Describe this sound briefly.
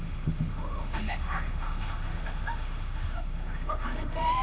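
Steady low rumble of a VDL Bova Futura coach's engine and running gear, heard from inside the passenger cabin as it drives.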